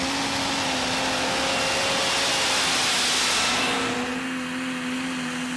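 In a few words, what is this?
tractor engine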